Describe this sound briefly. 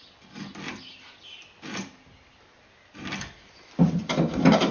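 A few light knocks.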